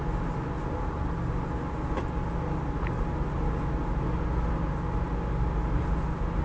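Steady low background rumble and hum with a thin steady tone, over faint light scratches of a fine-nib fountain pen writing on paper.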